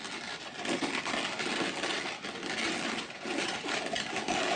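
Inflated latex twisting balloons squeaking and creaking as hands squeeze and press the twisted bubbles together: a dense run of rubbing squeaks and crackles.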